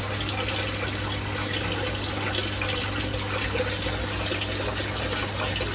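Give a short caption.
Aquarium water bubbling over the steady low hum of a tank pump, with a few short clicks, the sharpest one late on.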